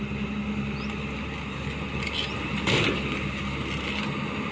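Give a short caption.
Hyundai 245LR long-reach excavator's diesel engine running steadily while the machine digs, with scattered knocks and clanks from the working bucket and boom; a few sharp knocks stand out.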